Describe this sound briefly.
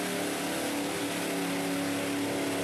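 Lifted mud truck's engine under hard throttle as the truck drives through a mud pit.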